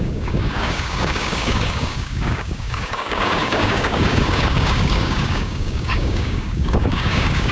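Skis scraping and hissing over crusty spring snow, swelling and dipping with the turns, under heavy wind rumble on the microphone.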